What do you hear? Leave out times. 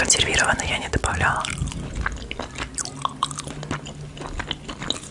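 Close-miked chewing of shrimp fried rice, with wet mouth sounds and many small clicks.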